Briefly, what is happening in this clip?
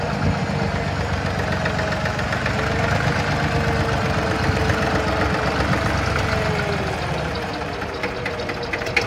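Fordson Dexta tractor engine running as the tractor is driven around, its speed wavering up and down. It is newly revived, its first run in thirty years.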